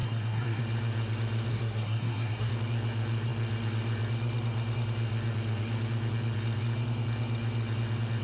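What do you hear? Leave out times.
Homebuilt quadcopter's electric motors and propellers buzzing steadily, picked up by the camera on board.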